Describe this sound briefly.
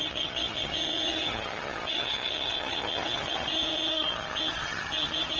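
Car horns honking repeatedly from a slow convoy of cars in celebration, several horns of different pitch overlapping in short rhythmic blasts.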